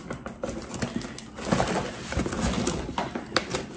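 Fingers picking and scratching at packing tape on a cardboard box, with rustling and many small clicks.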